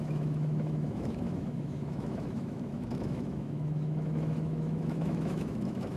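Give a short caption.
Rally car's engine heard from inside the cabin while driving on a rough dirt track, its note stepping up and down with the throttle over steady road noise.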